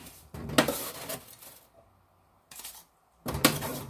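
A glass cup and other things handled on a kitchen counter: knocks and clinks in two spells, with a quiet gap of about a second and a half between them.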